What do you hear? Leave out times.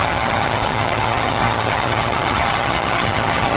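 Diesel semi tractor engine running steadily at low speed under light load as the truck backs slowly up a trailer ramp.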